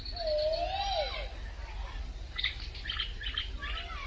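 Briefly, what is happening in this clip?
Jungle babblers calling: a quick run of high ticking notes.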